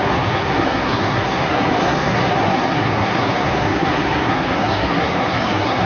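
Steady low background hiss with a faint hum and a few faint soft ticks: room tone with no distinct source.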